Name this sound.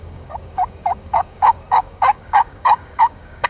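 turkey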